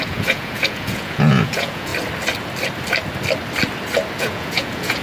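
A yak grunts once, a short low pig-like grunt about one and a half seconds in, after a thump right at the start. Faint quick ticks, about three a second, run underneath.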